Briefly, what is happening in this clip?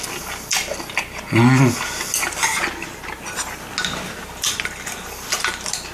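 Close-miked chewing of a gimbap roll: a run of soft wet mouth clicks, with a few sharper taps of chopsticks on the dishes.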